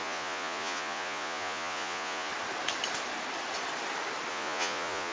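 Mountain stream rushing steadily over rocks at a ford, with a few faint clicks.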